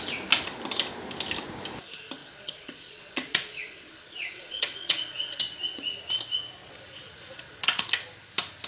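A fork whisking beaten egg mixture in a glass bowl, clicking irregularly against the glass.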